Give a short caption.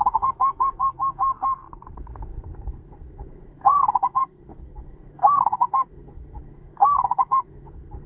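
Zebra dove (perkutut) cooing.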